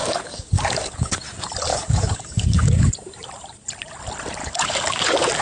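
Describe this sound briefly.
Water splashing and sloshing as a person wades through shallow river water, with scattered knocks and low thumps.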